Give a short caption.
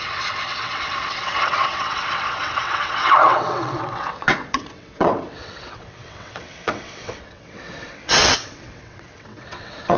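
Steam wand of an ECM Mechanika V Slim heat-exchange espresso machine frothing milk in a stainless steel pitcher: a steady hiss with a faint thin whistle, the steam pressure holding steady.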